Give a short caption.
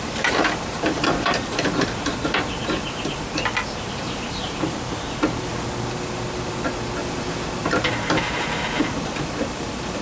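Light metallic clicks and taps, irregular and scattered, from pliers and antenna hardware being handled while a wire is soldered onto an SO-239 connector with a soldering gun. A faint low hum comes and goes a few times.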